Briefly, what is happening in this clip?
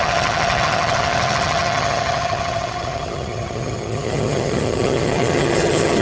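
Diesel-electric locomotive engine of an FS D 345 / D 445 pair running at idle with a steady hum and whine.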